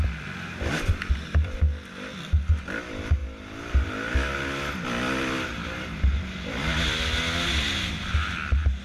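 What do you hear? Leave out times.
Motocross bike engine heard from on board, revving up through the gears and dropping off again again and again as the rider works the throttle around the dirt track. Wind rushes over the camera microphone, and sharp knocks come through often as the bike hits bumps.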